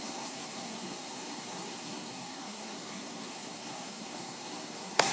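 Steady rush of flowing water, then about five seconds in a single sharp splash as a cliff jumper hits the pool.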